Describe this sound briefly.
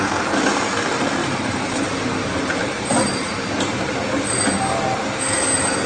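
Radio-controlled model construction machines working: steady mechanical running noise with scattered clicks and knocks.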